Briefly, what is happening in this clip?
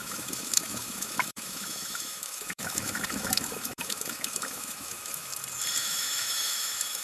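Scuba diver breathing through a regulator underwater: a hissing inhalation with a faint whistle.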